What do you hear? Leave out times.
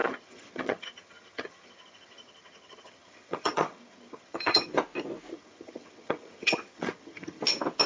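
Small metal parts of a cut-off saw's vise and base being handled and fitted together on a wooden workbench: irregular clinks, taps and knocks.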